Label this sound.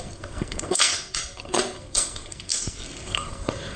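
chewing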